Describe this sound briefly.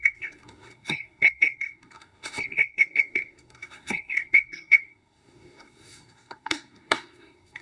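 Small 3D-printed plastic whistles blown by a hand-pumped paper bellows, giving short bird-like toots.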